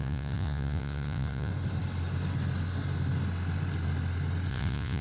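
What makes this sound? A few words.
tractor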